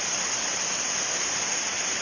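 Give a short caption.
Small waterfalls and cascades rushing over mossy rock, a continuous, even rush of falling water.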